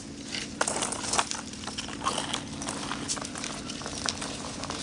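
Great Dane puppies scuffling around a skateboard on concrete: an irregular run of clicks, taps and scratches from claws and paws on the ground and the board.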